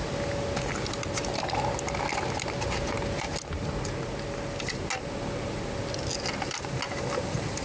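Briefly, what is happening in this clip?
Plastic housing parts of a Dyson Motorhead direct-drive brush head being handled and pulled apart. Scattered light clicks and knocks of plastic against plastic.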